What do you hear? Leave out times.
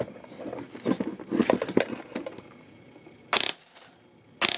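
Airsoft electric gun (AEG) firing through a chronograph: five short bursts.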